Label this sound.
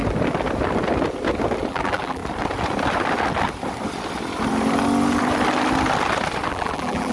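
motorcycle engine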